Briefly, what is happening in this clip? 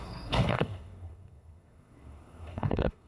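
Sharp knocks, clicks and clattering with some rustling as someone moves hurriedly about inside an abandoned railcar.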